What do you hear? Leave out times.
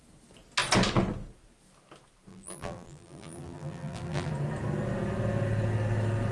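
National Wheel-O-Vator residential elevator: a string of clicks, knocks and sliding noises as its door and gate are worked.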